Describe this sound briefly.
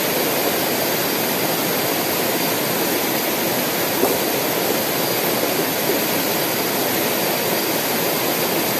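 Shallow mountain river rushing over rocks and small rapids: a steady, unbroken sound of running water.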